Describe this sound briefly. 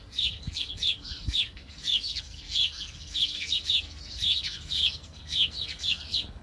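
Songbirds singing.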